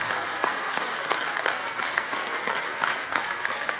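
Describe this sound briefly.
Large crowd applauding in a factory hall.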